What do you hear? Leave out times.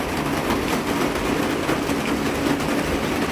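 Steady hiss of heavy rain falling, with a low steady hum underneath.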